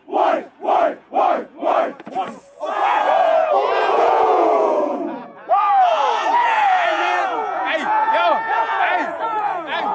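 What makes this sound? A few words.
team chant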